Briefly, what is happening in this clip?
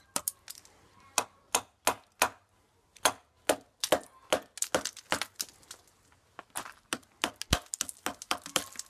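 Metal pliers striking and chipping a thick ice crust off a motorcycle, giving fast, irregular sharp cracks and clinks as pieces of ice break away, with brief pauses.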